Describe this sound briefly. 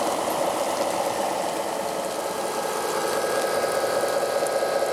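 Small electric motors and water pumps of radio-controlled model fire trucks whirring with a rapid, steady buzz while they spray.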